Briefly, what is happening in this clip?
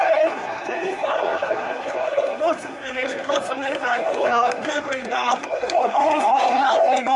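Football stadium crowd chanting and singing together in celebration of a goal, in rising and falling sung phrases. Fans right by the microphone are shouting along.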